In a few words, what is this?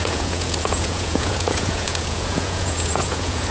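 campfire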